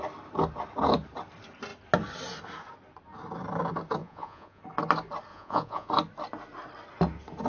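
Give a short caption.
Large tailor's scissors cutting printed dress fabric on a wooden table: an irregular run of snips and rasping scrapes, with the cloth rubbed and shifted in between.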